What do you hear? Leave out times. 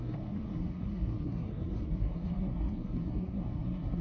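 Steady low rumble inside the cabin of an Airbus A321 taxiing on the ground, its jet engines at taxi idle.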